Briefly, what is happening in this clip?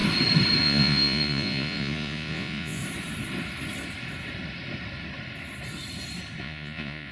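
Passenger train coaches rolling away over the tracks, their wheel and rail noise fading steadily.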